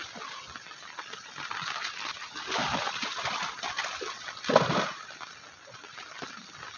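Splashing in shallow floodwater as children run, dive and slide on their bellies through it, with two louder splashes about two and a half and four and a half seconds in.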